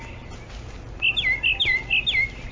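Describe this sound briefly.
Songbird singing.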